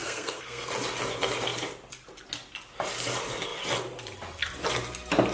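People slurping thin corn-grit porridge from bowls: several wet sucking slurps, the loudest near the end.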